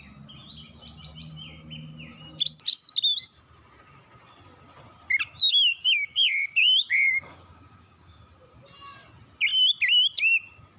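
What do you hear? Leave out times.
Male oriental magpie-robin (kacer) singing.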